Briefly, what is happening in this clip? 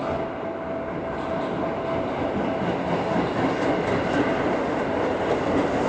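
Seibu 4000-series electric train pulling into the platform.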